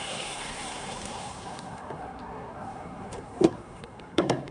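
Brine pouring in a steady stream into a briner bucket over whole turkeys, the splashing tailing off about two seconds in. Near the end come two dull knocks a little under a second apart.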